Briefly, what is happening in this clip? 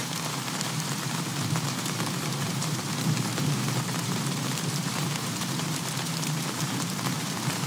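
Thunderstorm at night: steady rain hissing with thunder rumbling low underneath.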